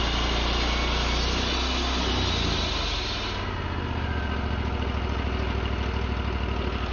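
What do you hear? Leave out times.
Wood-Mizer LT40 portable band sawmill sawing a pine log into boards: the engine runs steadily under the hiss of the band blade cutting.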